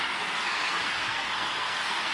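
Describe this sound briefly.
Electric locomotive approaching and a freight train of container flat wagons passing through without stopping.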